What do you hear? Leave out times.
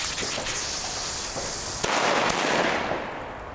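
Deto-Nation blue-star firework going off: a hissing whoosh.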